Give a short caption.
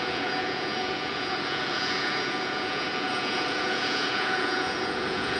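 Tupolev Tu-204C freighter's twin turbofan engines whining steadily at low taxi power, with several steady tones in the whine.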